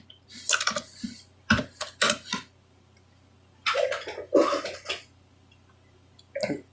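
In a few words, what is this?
keyboard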